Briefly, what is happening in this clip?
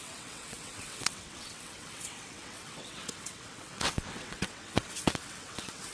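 Handling noise from a cast net as a fish is worked free of it.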